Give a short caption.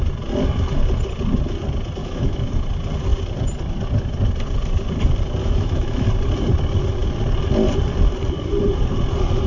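Husqvarna TE300 two-stroke single-cylinder enduro motorcycle engine running at a fairly steady pitch while the bike rides over a rocky trail, with a few sharp knocks.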